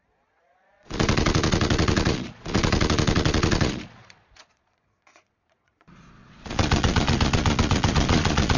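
Motorized Nerf blasters firing foam darts in rapid fully automatic bursts, each shot a quick clack: two short bursts about a second apart early on, then one long unbroken burst from about six and a half seconds in. A faint rising whir comes before the first burst.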